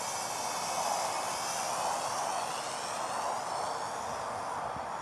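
DM009 quadcopter's motors and propellers buzzing in flight, a high whine that rises and falls in pitch as the quad manoeuvres and passes.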